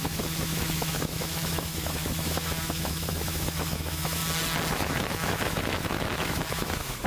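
Quadcopter's brushless motors and propellers droning steadily, heard from the onboard GoPro, with wind crackling on its microphone. The drone fades in the last couple of seconds as the craft descends to land.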